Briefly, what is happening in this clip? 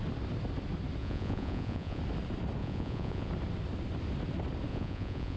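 Steady road and wind noise of a car cruising at highway speed, an even low rush with no changes.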